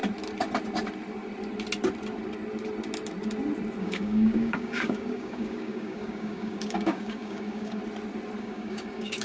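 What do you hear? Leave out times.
Scattered clicks, knocks and rattles of a cat scratching post's parts and a hex key as the post is screwed back together.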